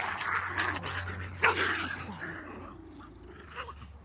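Dogs growling and scuffling while they pull against their leashes, busiest in the first two and a half seconds, with a sharp cry about one and a half seconds in, then quieter.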